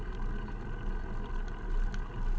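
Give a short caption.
Riding noise picked up by a bicycle-mounted action camera sealed in a waterproof case: a steady, muffled low rumble from the bike's vibration and road.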